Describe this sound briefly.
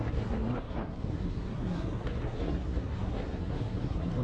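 Strong wind buffeting the microphone: a loud, steady rushing noise heaviest in the low end.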